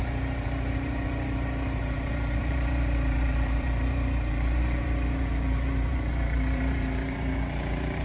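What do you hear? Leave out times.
Snowblower engine running steadily, swelling a little now and then.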